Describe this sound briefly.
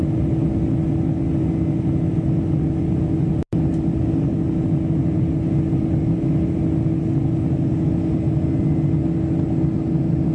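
Cabin noise of a Boeing 747-400 in flight, heard from a window seat beside the wing: its General Electric CF6 turbofans running in a steady drone with a constant low hum tone over a rumble of airflow.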